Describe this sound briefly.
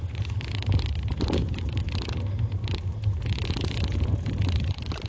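Mountain bike being ridden, the tyres rolling over the ground with crackling and rattling.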